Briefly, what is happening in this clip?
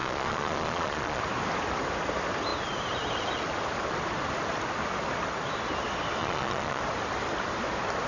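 Fast mountain river rushing over its bed in a steady, dense roar. A few short high bird calls sound above it.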